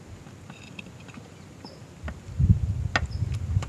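Wooden pestle mashing banana and papaya in a clay bowl, making soft dull thuds from about halfway in. Over them come several sharp taps of a knife on a wooden cutting board, the crispest a little after the thuds begin.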